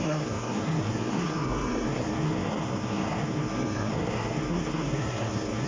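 Steady rush of fast-flowing muddy floodwater, mixed with the running of a JCB tracked excavator's engine, with faint level tones that come and go.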